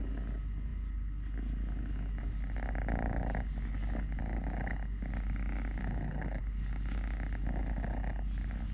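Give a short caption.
Kitten purring steadily and continuously.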